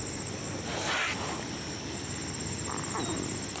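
Steady, high-pitched chirring of insects in the background, with a short burst of noise about a second in.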